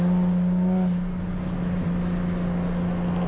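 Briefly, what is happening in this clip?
Infiniti G35 coupe's 3.5-litre VQ V6 running through a loud straight-piped aftermarket exhaust, heard from inside the cabin while driving.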